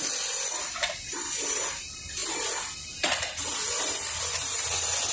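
Pressurised spray hissing in bursts, five in all of half a second to two seconds each, while the rear brake hub of a Honda TMX 125 is cleaned, with a sharp click just before the last long burst.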